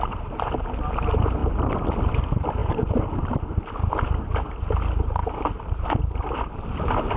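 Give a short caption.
Water rushing and splashing against a Topper Topaz dinghy's bow as it sails through chop, with spray striking the camera in sharp ticks. Heavy wind buffeting on the microphone rises and falls throughout.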